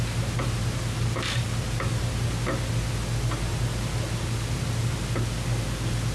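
Scattered small clicks, roughly one every half second to second with one louder click about a second in, as a hand turns the zero control knob on a portable gas analyzer, over a steady low hum.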